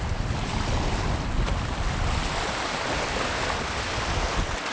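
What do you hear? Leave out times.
Small waves washing against a lake shore, with wind buffeting the microphone.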